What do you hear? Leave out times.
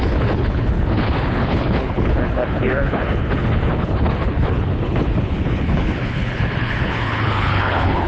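A Honda PCX 125 scooter's single-cylinder engine and road noise while riding, largely covered by heavy wind buffeting on the microphone. The noise stays loud and steady.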